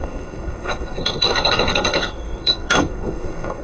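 Light metallic clinks and taps of a dosing funnel on a stainless espresso portafilter, with a faint ringing among a run of small clicks, and one sharp click near the end as the funnel is handled.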